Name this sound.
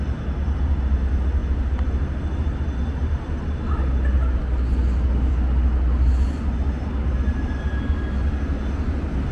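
traffic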